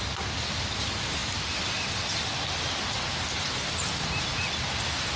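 Steady hiss of light rain falling on trees and ground ahead of a downpour, with a single sharp click about half a second in.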